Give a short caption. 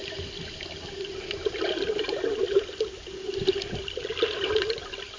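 Underwater water noise: muffled, uneven sloshing and gurgling surges with a steady low hum, broken by a few sharp clicks.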